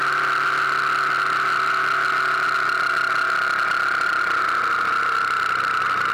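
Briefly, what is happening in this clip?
BMW R1200GS Adventure boxer-twin motorcycle cruising at road speed: a steady engine hum under a constant rush of wind noise.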